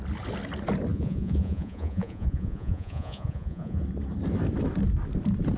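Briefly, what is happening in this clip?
Wind buffeting the microphone over open sea, with water sloshing against a plastic fishing kayak's hull and a few sharp knocks from gear aboard. The noise gusts up and down.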